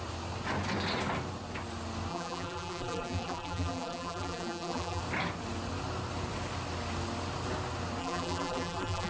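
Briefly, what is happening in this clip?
Hitachi Zaxis 670 excavator's diesel engine running under load as it digs and swings, its note shifting up and down with the work.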